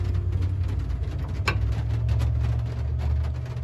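Mr. Heater Portable Buddy propane heater burning, a steady low rumble with faint ticks and one sharp click about 1.5 s in.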